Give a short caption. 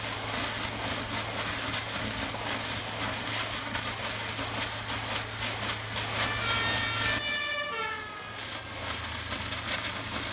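Demolition excavator breaking up the concrete deck of a road bridge: its engine running steadily under a stream of knocks and crunching from the concrete being broken.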